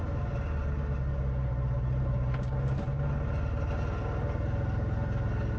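Motorcycle engine running at steady revs, with a few faint ticks about two and a half seconds in.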